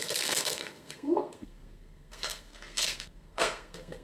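Soft plastic wipe packaging crinkling loudly as packs are pressed into a plastic wipe box, then a few short sharp clicks as the box is handled and its lid shut.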